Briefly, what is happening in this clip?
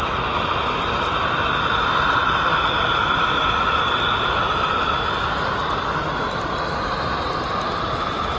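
Model freight train running on a layout: a steady mechanical drone from the locomotives' motors and the wheels on the track, with slowly wavering higher tones.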